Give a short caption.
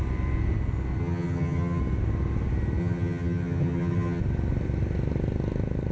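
Motorcycle engine running at road speed under heavy wind rumble on a helmet-mounted microphone, with other motorcycles riding close ahead.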